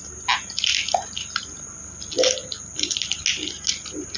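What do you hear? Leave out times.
Balut eggshell being cracked and picked off by fingers: faint, scattered crackles and small clicks.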